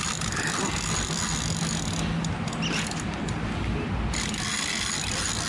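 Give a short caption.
Fishing reel's drag ratcheting as a hooked redtail catfish pulls line off against it. It comes in two spells.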